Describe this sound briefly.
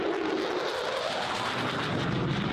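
Lockheed Martin F-35A's single Pratt & Whitney F135 jet engine, loud during a hard turn overhead.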